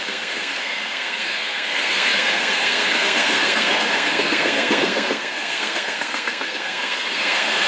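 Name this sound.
train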